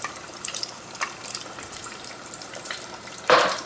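Hot frying oil crackling faintly with a few scattered small pops, then a sudden loud sizzle about three and a half seconds in, dying away within half a second, as a breaded quail breast goes into the deep fryer.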